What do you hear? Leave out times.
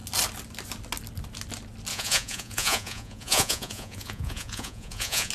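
Trading-card pack wrappers crinkling and being torn open by gloved hands.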